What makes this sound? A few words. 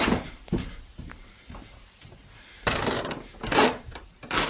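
footsteps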